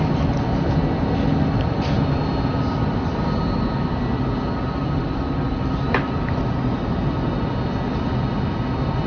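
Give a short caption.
Steady low rumble and hum of indoor room tone.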